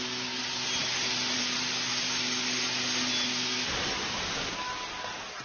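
Electric water-pump motor running with a metal sander roller on its shaft: a loud steady hiss over a steady hum. Both stop about three and a half seconds in, and the hiss dies away over the next two seconds as it spins down.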